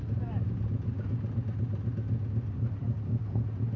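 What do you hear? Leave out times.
Land Rover Defender 90's engine running at low, steady revs as the 4x4 crawls over a rough off-road trial course.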